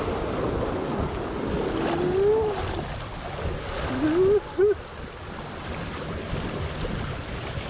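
Rushing, splashing water as a rider slides feet-first down a fiberglass water slide. Two brief rising squeals come about two and four seconds in.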